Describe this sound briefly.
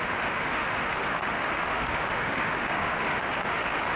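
Concert audience applauding.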